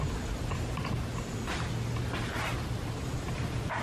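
Scattered light clicks and taps, several over a few seconds, over a low steady hum.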